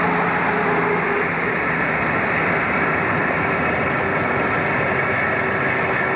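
Diesel engine of an old two-car 'Spuddy' railcar set running as it pulls away, its engine tones fading after a second or so into a steady rushing noise.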